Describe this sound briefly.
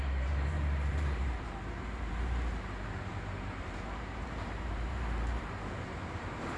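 Scania Omnidekka double-decker bus driving along, heard from the upper deck.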